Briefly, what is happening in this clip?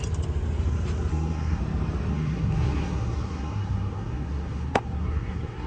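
A motor vehicle engine running steadily, a low rumble.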